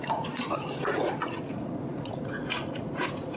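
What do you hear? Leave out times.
Eating utensils tapping and clinking against dishes at a meal: irregular, scattered light clicks.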